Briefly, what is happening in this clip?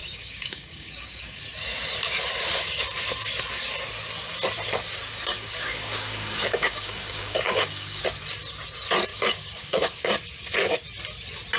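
A metal ladle stirs bubbling caramel in an aluminium pot, scraping and knocking in irregular clusters against the pot's base and sides.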